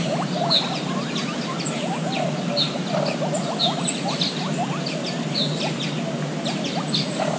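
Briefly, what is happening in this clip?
Wild birds chirping and calling all through, with lower wavering calls underneath.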